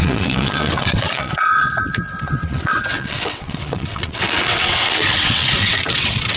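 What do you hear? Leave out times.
Wind buffeting the microphone, with scattered knocks and rustles as fishing line and a foam float are handled on a wooden outrigger boat.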